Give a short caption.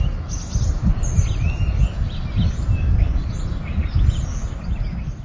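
Several small birds chirping and calling in short, quick notes, over a low, uneven rumble of outdoor background noise.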